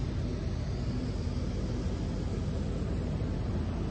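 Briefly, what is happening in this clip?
FOREL 2200A6 vertical glass washing machine running: a loud, steady mechanical drone and rushing noise that holds level throughout.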